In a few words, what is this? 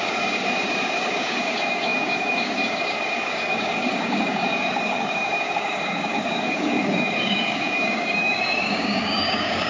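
diesel locomotive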